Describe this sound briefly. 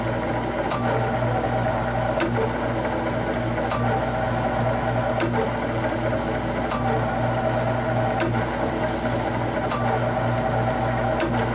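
LCD separation machine running steadily with a hum.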